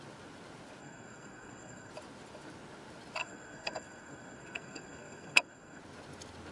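Sparse light clicks and taps of a glass globe being handled and turned, about half a dozen over several seconds, the sharpest about three-quarters of the way through, one followed by a brief faint ring. A faint steady hum runs underneath.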